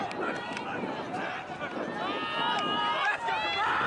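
Players and sideline spectators shouting across an open field, with several long drawn-out calls in the second half as the disc is thrown downfield.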